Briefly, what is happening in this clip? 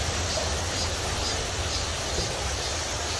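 Shallow mountain stream running over rocks: a steady rush of water with a low rumble under it, and a faint, rapidly repeated high chirping in the background.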